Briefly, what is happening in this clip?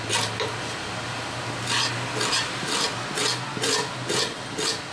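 Hog intestine being scraped with a small blade on a wooden cutting board, to strip the inner lining for sausage casing: repeated rasping strokes.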